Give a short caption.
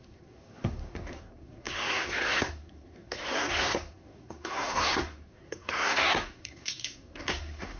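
Plastic shrink wrap being torn and crinkled off a cardboard trading-card box in a series of rustling tears. Later come low bumps and clicks as the cardboard box is handled and its lid flap opened.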